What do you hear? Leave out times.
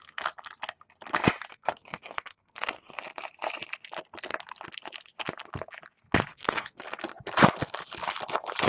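A trading-card pack wrapper being torn open and crinkled by hand.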